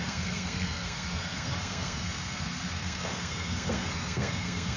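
Steady background hiss with a faint low hum: room tone, with two faint soft ticks about four and four and a half seconds in.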